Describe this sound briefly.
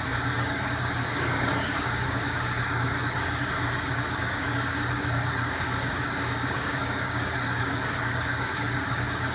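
Home-built magnet-coupled flywheel machine with a heavy crankshaft, driven by a small 12 V electric motor, running steadily: a steady low hum with a faint high-pitched whine over it.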